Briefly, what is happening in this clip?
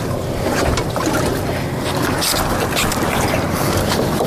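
Steady low rumble of a boat on the water, with wind on the microphone. Over it come scattered light knocks and clicks from gear being handled on the fiberglass deck.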